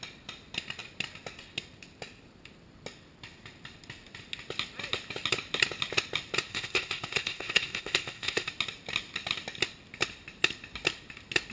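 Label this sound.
paintball marker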